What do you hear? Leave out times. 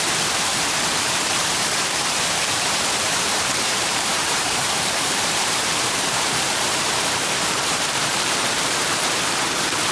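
Water rushing steadily over a small rock cascade, an even splashing hiss.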